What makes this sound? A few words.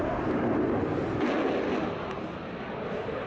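jet aircraft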